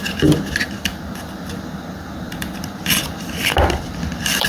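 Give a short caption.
Flat rattan strips rubbing and creaking against a bamboo tube as the woven band is pulled tight by hand, with scattered sharp clicks and rustles.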